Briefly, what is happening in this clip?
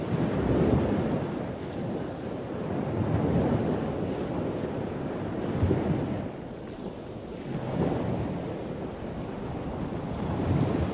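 Heavy storm surf breaking and washing up the beach in repeated surges, with wind gusting against the microphone.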